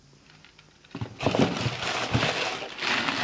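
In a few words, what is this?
plastic bag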